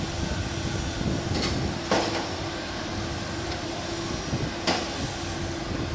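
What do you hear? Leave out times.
Heavy construction machinery on a piling site.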